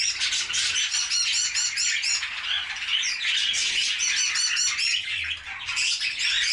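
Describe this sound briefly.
A flock of budgerigars chattering and squawking without a break, with wings fluttering as birds fly about the cage.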